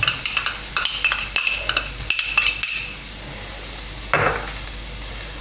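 A metal utensil tapping and scraping diced shallots out of a small ceramic bowl into a stainless steel frying pan: a quick run of light clinks with a short ring. The clinks stop about two and a half seconds in, and one soft knock follows.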